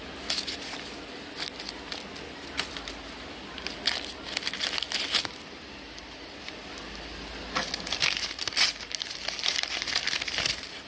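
Paper and plastic tape crinkling and rustling, with light clicks and taps from handled stationery, in several bursts over a steady low hum.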